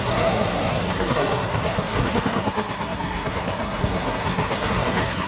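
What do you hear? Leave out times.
A train horn passing close by.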